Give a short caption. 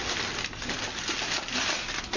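Crumpled brown kraft packing paper being pulled out of a cardboard box and crushed in the hands: dense rustling and crackling.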